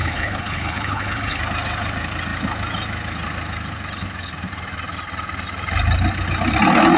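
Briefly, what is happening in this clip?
New Holland 640 tractor's diesel engine running steadily under load while pulling a tine cultivator through the soil.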